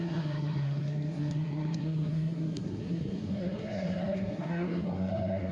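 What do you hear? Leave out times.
Engines of several autocross race cars running on a dirt track, revving up and down against each other.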